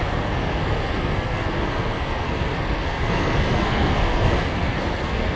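Large waterfall rushing steadily: a dense, unbroken noise of heavy water pouring and crashing, with a deep rumble underneath.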